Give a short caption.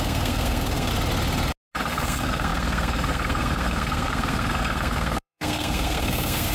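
An engine running steadily.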